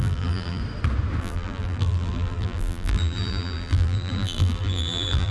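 Basketball dribbled on a wooden gym floor, bouncing about twice a second. From about halfway through, sneakers squeak in short high chirps on the court.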